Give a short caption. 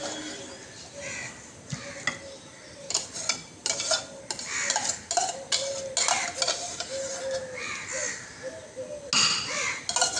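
A steel spoon clinking and scraping against a stainless steel bowl as cooked rice is scooped out, in many quick irregular clinks with a few sharper knocks.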